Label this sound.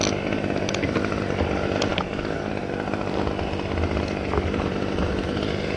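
chainsaw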